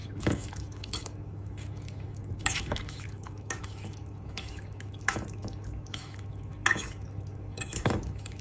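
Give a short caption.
A fork stirring and breaking up a creamy baked vegetable casserole in a ceramic baking dish: soft wet squelching with scattered clicks of the fork against the dish, over a steady low hum.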